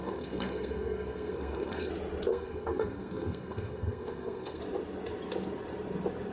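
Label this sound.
handling noise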